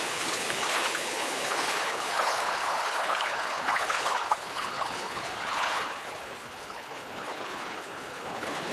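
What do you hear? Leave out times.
Ocean surf.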